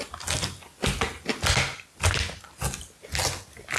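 Plastic fork picking and scraping at food in a plastic takeout tray: a string of irregular clicks and soft thunks.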